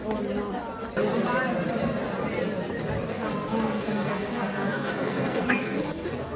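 Students chatting in a lecture hall: many voices at once in an indistinct babble, with no single voice standing out.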